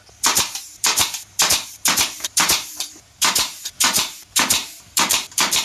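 A pin nailer firing pins to fix glued plywood packers down onto a panel: a quick, irregular run of sharp clicks, often in close pairs, about two to three a second.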